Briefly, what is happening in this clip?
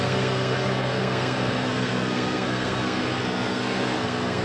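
Cosworth 1.5-litre twin-turbo V6 Formula One engine running on the test-bed dynamometer, a loud, even drone that holds one steady pitch. The engine, fired by its engine-management computer, now runs cleanly.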